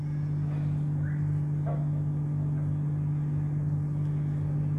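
A steady low hum from a motor or appliance, with a few faint soft rustles of a spring roll wrapper being rolled by hand on a wooden board.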